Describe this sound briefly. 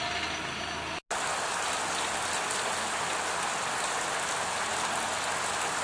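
Steady outdoor background noise, an even rushing hiss with no distinct events.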